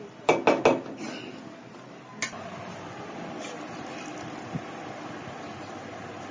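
A steel pot of boiling sugar syrup clinks sharply against the gas stove's metal grate three times, then once more. A steady hiss follows as the hot syrup is poured from the pot into a steel basin of water.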